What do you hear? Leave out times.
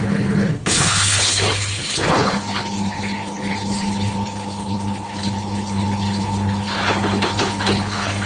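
Bosch dishwasher running: a steady low hum from its pump with water swishing inside.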